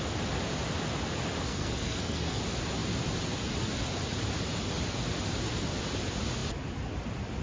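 Steady rushing noise with no distinct events, heaviest in the lows; it turns slightly duller near the end.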